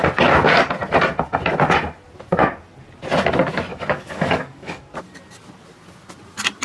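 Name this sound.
miter saw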